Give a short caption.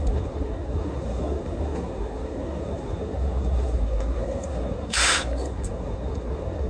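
Cordless driver sinking six-inch HeadLok timber screws into a white oak beam, running in short bursts.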